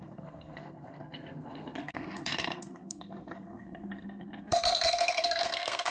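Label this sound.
marbles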